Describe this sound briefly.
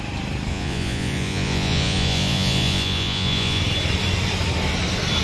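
City street traffic.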